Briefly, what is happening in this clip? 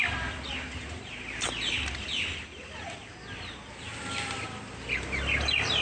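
Small birds chirping.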